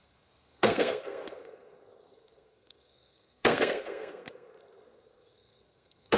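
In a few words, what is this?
pistol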